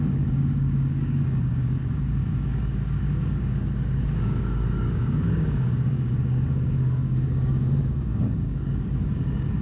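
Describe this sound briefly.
Motorcycle engine running under heavy wind rush at highway speed.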